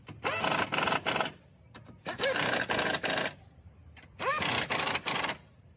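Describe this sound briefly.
Pneumatic wrench running the bolts on a Kia Optima engine mount in repeated short bursts, its pitch rising and falling as the air motor spins up and down.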